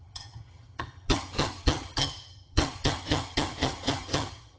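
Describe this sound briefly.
Hammer striking a long punch to drive an old oil seal out of a MazdaSpeed 6 transfer case.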